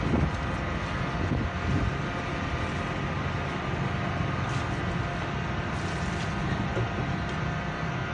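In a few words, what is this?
hydraulic pump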